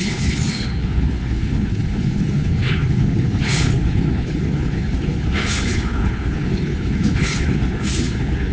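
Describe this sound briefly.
Industrial laundry pressing machines running with a steady low drone, broken by a series of short hisses, about seven, from the presses releasing steam or air.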